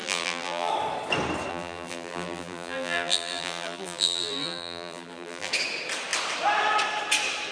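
Basque pelota ball being struck with bare hands and rebounding off the walls and floor of an indoor court in a rally: repeated sharp smacks that ring in the hall. A voice calls out late in the stretch.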